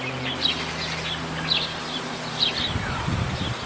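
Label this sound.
bird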